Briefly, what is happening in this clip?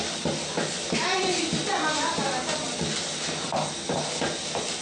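A wooden cooking stick knocking and scraping against the side of an aluminium pot while stirring a thick white mash.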